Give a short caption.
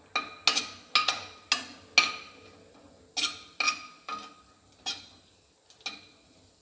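Steel spoon clinking and scraping against the inside of an aluminium pan while stirring cashews and raisins in ghee.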